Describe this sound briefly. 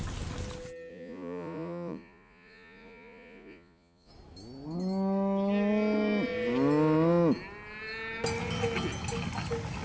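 Cattle mooing.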